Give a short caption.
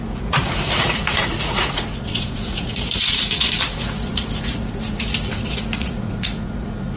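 Crisp fried papdi wafers being broken and crushed by hand and dropped onto the chaat, in several irregular crackling spells over a low steady hum.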